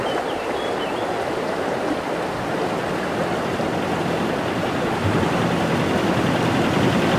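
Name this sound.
water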